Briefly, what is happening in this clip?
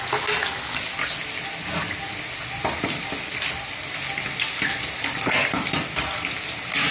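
Besan-coated eggs shallow-frying in hot oil in a pan: a steady sizzle full of crackling, with a few louder sharp pops.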